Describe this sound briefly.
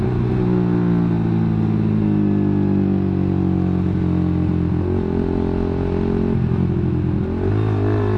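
A Suzuki GSX-R150's single-cylinder engine running through an aftermarket WRX GP5 K1 full-system exhaust, heard from the rider's seat. The revs fall and rise again several times with the throttle and gear changes as the bike slows.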